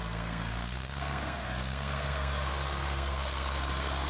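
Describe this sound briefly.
Mahindra Arjun 555 DI tractor's four-cylinder diesel engine running steadily under load as it churns through a flooded, muddy paddy field.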